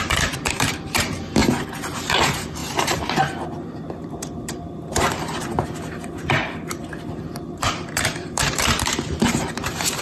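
A deck of tarot cards shuffled by hand: irregular clicks and snaps of cards striking one another. There is a lull about four seconds in, then a quicker run of snaps near the end.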